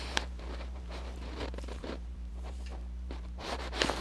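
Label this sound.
fly-tying vise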